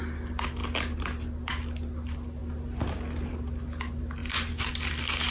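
Thin plastic shrink-wrap being picked at and peeled off a tarot card deck, crinkling in scattered small crackles and clicks, with one sharper snap about two-thirds of the way through.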